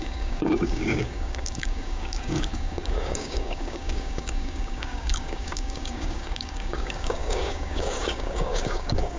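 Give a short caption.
Chewing and mouth clicks of a man eating homemade meatloaf, with a fork cutting into the loaf between bites.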